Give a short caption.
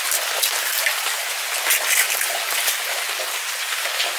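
Steady rain pattering, with scattered sharp clicks and taps as eggs are cracked against a ceramic bowl and worked by hand.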